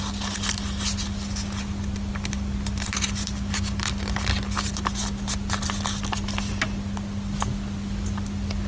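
Origami paper crackling and rustling faintly as it is folded and creased by hand, in scattered small crisp clicks, the loudest pair a little past two and a half seconds in.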